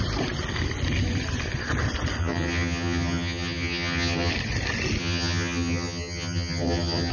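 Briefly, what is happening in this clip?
Steady rushing noise of wind on a phone microphone while a mountain bike is ridden slowly, with a few faint knocks.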